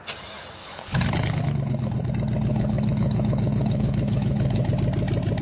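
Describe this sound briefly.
A 2002 Chevrolet Silverado pickup's engine doing a cold start, heard from the exhaust at the rear. The starter cranks briefly.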